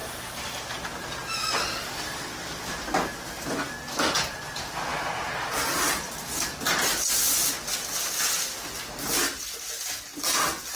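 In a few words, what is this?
garage door opener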